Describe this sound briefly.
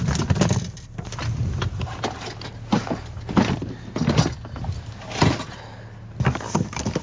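Irregular knocks and clatter of gear being handled, over a steady low hum.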